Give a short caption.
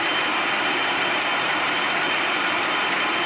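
Wolf paper sheeter with inline printing running at a steady pace, a continuous loud machine noise with a light, regular ticking over it.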